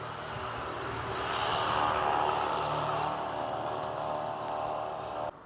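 A motor vehicle passing on the road below: engine and tyre noise that swells to a peak about one and a half seconds in and fades, then cuts off abruptly near the end.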